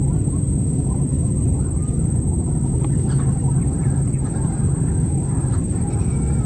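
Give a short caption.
A steady high insect drone runs throughout, with many short squeaky chirps scattered through it, over a constant low background rumble.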